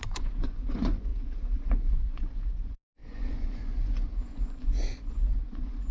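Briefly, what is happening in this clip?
Mountain bike riding along a dirt forest track: a steady low rumble of the tyres rolling, with scattered knocks and rattles from the bike over bumps.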